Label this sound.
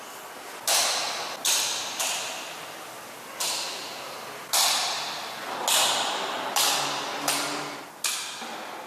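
taps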